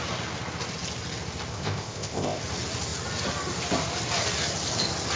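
Street-market ambience: a steady hiss of background noise with faint, scattered voices from the crowd and a brief high chirp near the end.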